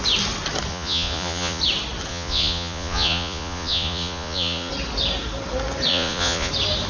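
A bird calling over and over: a short high note sliding downward, repeated about every two-thirds of a second.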